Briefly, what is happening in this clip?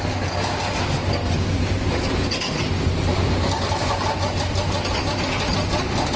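Diesel engine of a heavy vehicle running with a steady low hum, with continuous clattering and rattling of the cab, heard from inside the cab while it drives.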